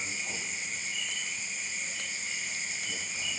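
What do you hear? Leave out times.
Night insects, crickets, chirping faintly and steadily as several high-pitched voices at once, one of them in a regular pulsing rhythm.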